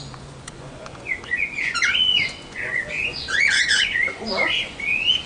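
Cockatiels chirping and warbling: a run of quick rising and falling whistled notes that starts about a second in and continues, louder in places, to the end.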